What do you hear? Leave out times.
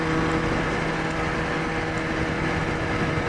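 Kawasaki Z1000 inline-four engine breathing through a Hurricane Evolution exhaust tip, running at a steady cruise on the road.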